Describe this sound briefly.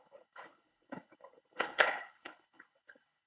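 Cardboard blaster box of Panini Prizm football cards being handled and torn open: scattered scrapes and rustles.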